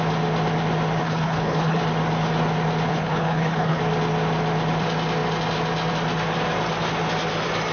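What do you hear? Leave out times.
Mercedes-Benz Unimog 406's six-cylinder diesel engine idling steadily.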